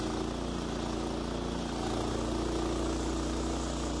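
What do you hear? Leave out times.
Woodland Mills HM126 bandsaw mill's 14 hp gas engine running steadily as the mill head is pushed along a Douglas fir log, the band blade cutting through it.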